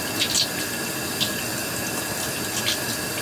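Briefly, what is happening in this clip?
Kitchen faucet running water steadily into the sink, with hot water run over hardened plumber's putty to make it pliable again.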